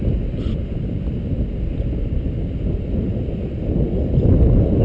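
Low, muffled rumble of wind buffeting the camera's microphone, growing louder about four seconds in.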